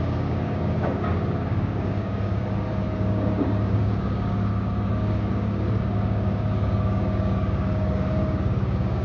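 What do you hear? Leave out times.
A heavy construction machine's engine running steadily, with a low hum and a held higher tone that comes and goes.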